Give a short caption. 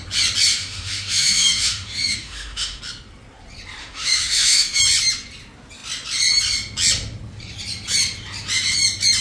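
Lovebirds squawking in clusters of short, harsh, rapid calls.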